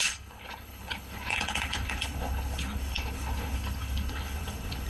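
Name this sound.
condiment packet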